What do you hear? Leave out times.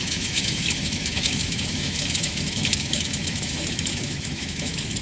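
Ice pellets falling on asphalt roof shingles and a metal gutter: a dense, steady hiss of countless tiny ticks, with a low rumble underneath.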